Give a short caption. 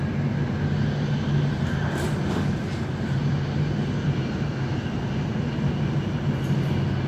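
Inside an NS VIRMm double-deck electric train running at speed: a steady rolling rumble of the wheels on the rails with a low hum, broken by a few short clicks.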